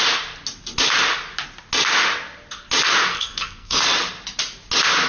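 Vorsk Glock gas blowback airsoft pistol firing single shots about once a second, each shot a sharp crack that echoes briefly, with lighter clicks between the shots.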